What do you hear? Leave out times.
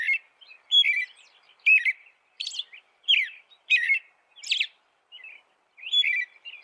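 A robin singing.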